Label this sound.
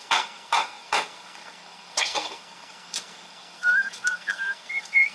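knocking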